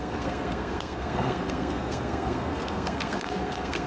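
A clear plastic Ziploc sandwich bag being handled and opened, giving a sharp click about a second in and light crinkles later, over a steady background hum and hiss.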